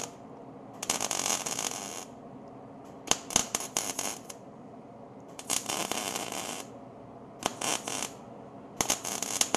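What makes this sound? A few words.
MIG welder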